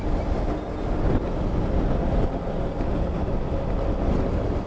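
Wind rushing over a helmet-mounted microphone on a moving motorcycle, with the Yamaha MT-15's engine running steadily underneath at cruising speed.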